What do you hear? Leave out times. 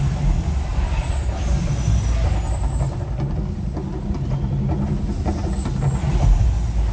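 Artificial volcano eruption show: a loud, deep, steady rumble with the hiss and whoosh of gas fire jets flaring over the water.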